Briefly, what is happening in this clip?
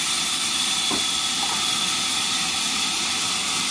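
Large vertical sawmill band saw running with a steady hiss and high whine while it rips a plank of timber fed along its table. A few sharp knocks of wood break in now and then.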